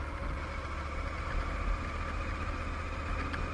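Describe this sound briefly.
Yamaha TDM850's parallel-twin engine running at low road speed, its note rising and falling gently, over a steady low rumble of road and wind noise.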